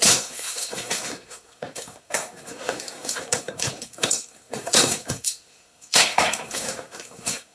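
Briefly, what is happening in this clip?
Cardboard packaging being handled on a wooden desk: the tape on a cardboard shipping box is slit open and the flaps are pulled back, with scattered sharp taps and knocks among rustling.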